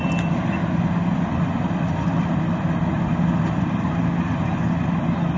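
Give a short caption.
88 hp combine harvester running steadily while harvesting, a constant low engine drone.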